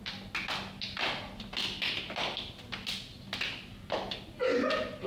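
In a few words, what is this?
hand clapping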